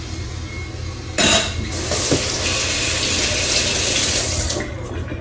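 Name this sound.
kitchen sink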